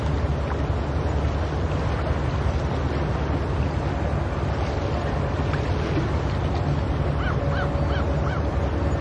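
Seaside ambience of steady wind and surf rumble with gulls calling: a quick run of four short calls comes near the end.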